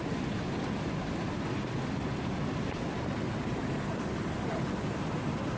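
Steady rush of water from a frozen waterfall, still flowing beneath its ice, heard as an even hiss. A single sharp click about three seconds in.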